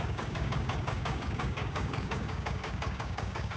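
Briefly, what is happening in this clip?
Diesel engine of a loaded three-wheeled công nông dump truck running as the truck drives slowly past, with a rapid, even beat.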